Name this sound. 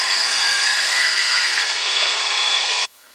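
angle grinder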